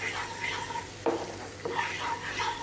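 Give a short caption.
Wooden spatula stirring and scraping a thick tomato-onion masala paste as it fries and sizzles in oil in a nonstick pan.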